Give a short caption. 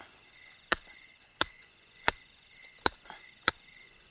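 Crickets chirring steadily in a high pulsing trill.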